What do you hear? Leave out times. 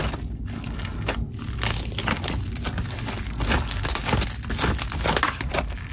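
Play-Doh Foam Sparklers foam bead slime being stretched, squeezed and squished by hand, giving dense, irregular crunchy crackles from the foam beads.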